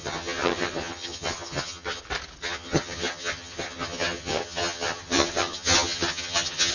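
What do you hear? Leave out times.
Footsteps crunching and scraping on loose gravel and rock rubble, an irregular run of steps.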